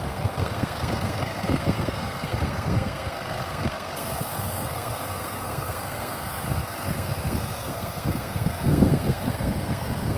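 RoGator self-propelled crop sprayer's diesel engine running steadily as the machine drives slowly along, a little louder near the end.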